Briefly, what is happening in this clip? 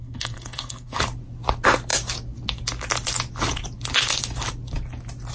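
Thick, glossy slime being pressed, poked and stretched by hand, giving irregular bursts of small pops and crackles with short quiet gaps between them.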